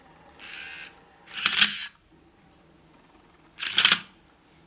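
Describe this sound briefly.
A small electric motor whirring in four short bursts.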